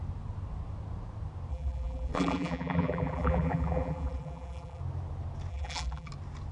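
A single blast from a Remington 870 Express Magnum 12-gauge pump shotgun firing a 3-inch Winchester Long Beard XR turkey load, about two seconds in. An echo rolls away over about two seconds after it. A short sharp clack follows near the end.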